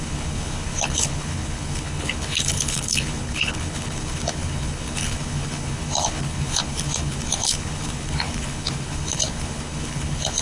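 Scattered light clicks of a computer mouse, irregular and a few at a time, over a faint steady hum.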